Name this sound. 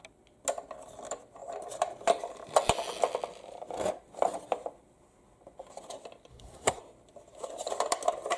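plastic toy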